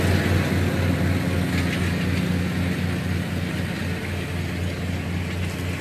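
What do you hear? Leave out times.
A vehicle engine running with a steady low throb.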